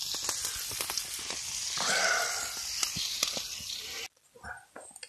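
Rustling and handling noise from a handheld camera being moved about, with scattered small clicks; it drops out abruptly about three and a half seconds in.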